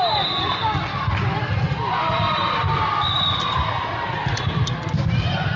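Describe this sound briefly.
Volleyball game sounds in a reverberant gym: a ball bouncing and thudding, and sneakers squeaking on the hardwood court in short chirps, over steady spectator chatter.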